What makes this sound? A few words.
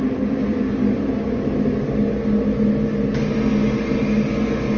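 diesel engine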